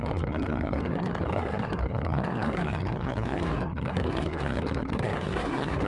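Steady rush of wind and road noise from a moving vehicle, with wind buffeting the microphone. It cuts off suddenly near the end.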